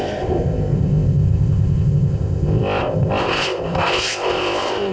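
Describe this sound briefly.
BMW E60 M5's V10 idling.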